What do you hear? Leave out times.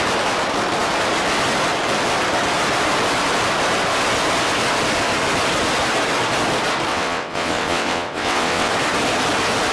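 A long string of firecrackers going off in one continuous, dense crackle of rapid bangs, with a few momentary lulls.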